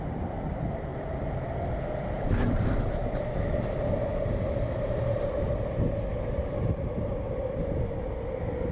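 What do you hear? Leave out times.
MTR West Rail Line SP1900 (IKK) electric train pulling into the platform. The wheels rumble on the rails under a motor whine that falls slowly in pitch as the train slows.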